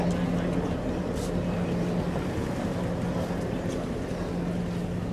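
A motor vehicle's engine idling, a steady low hum that holds one pitch throughout.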